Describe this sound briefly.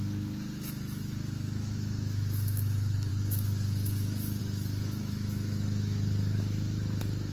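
A steady low machine hum, swelling and easing slightly in level, with sparse soft crackles and ticks of hands digging and sifting through potting soil in a plastic container as sweet potatoes are pulled out.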